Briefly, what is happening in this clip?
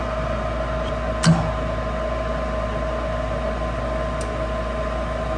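High-efficiency gas furnace's draft inducer motor running with a steady hum and whine.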